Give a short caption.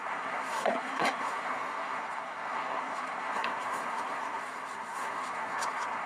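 Oil filter wrench clicking and knocking against a stuck oil filter as it is worked to break it loose.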